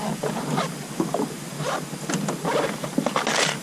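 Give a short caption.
Small waves slapping and knocking irregularly against the aluminium hull of a tinny drifting on calm sea, over a steady hiss.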